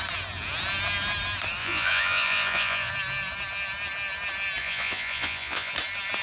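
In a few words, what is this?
bubble gun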